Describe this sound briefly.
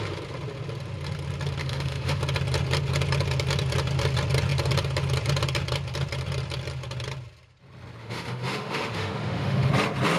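V8 mud truck engines running through open headers, loud and steady at idle.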